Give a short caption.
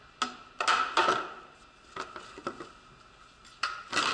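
Portable wheelchair boarding plate being handled and set down at a train's doorway.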